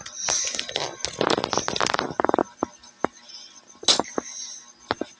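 A baby feeding from a plastic baby bottle, sucking and gurgling at the teat in a rapid run of wet clicks between about a half and two and a half seconds in. A few single clicks follow later.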